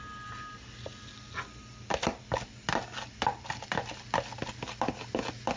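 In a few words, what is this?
frying pan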